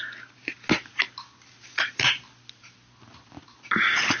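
Tarot cards being handled: a few short, sharp taps and clicks as a card is laid down and the next is drawn, then a brief rustle of cards near the end.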